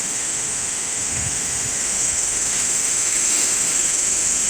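A steady, high-pitched chorus of jungle insects droning without a break.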